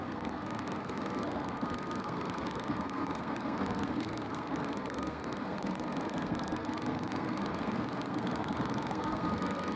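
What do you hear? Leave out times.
Steady road and engine noise inside a car's cabin while it drives at highway speed, with a faint steady whine running through it.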